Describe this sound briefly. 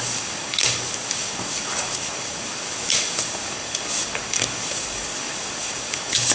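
Felt-tip markers being handled.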